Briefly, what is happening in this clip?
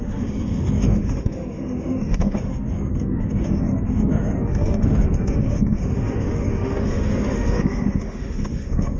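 Wind buffeting the microphone of a handlebar-mounted camera, with a cyclocross bike's tyres rumbling over a dirt and leaf course and frequent small knocks and rattles as the bike runs over rough ground.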